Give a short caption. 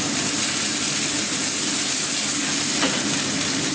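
Chopped vegetables sizzling in hot oil in a frying pan.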